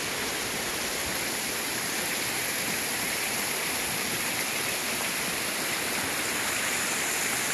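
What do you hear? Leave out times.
Small waterfall: water sliding down a sloping rock face into a pool, making a steady rush.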